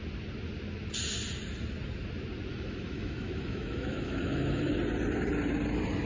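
City bus letting off its air brakes with a sudden sharp hiss about half a second in, then its engine growing louder as it pulls away from the stop, loudest about five and a half seconds in before fading.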